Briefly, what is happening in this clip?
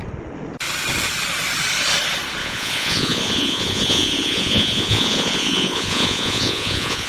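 Handheld electric drill boring into a wooden bed frame in three runs.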